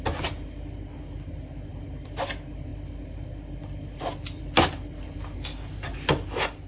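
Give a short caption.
Offset palette knife spreading thick coconut cream in a foil-lined baking tray: scattered faint scrapes and clicks.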